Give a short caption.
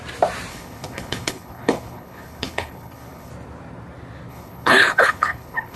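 A series of irregular sharp clicks.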